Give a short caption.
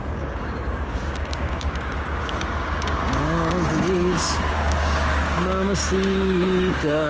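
Steady low rumble of wind and tyres while riding a bicycle downhill, with scattered light rattling clicks.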